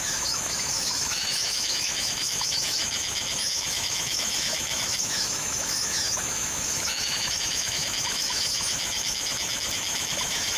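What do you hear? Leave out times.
Outdoor wildlife ambience: a steady high buzz.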